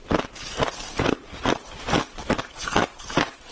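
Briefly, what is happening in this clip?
Crushed ice being bitten and chewed in close-up.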